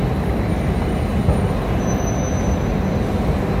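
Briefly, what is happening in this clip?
Steady low rumble of a large train-station concourse's ambience, an even noise with no distinct events.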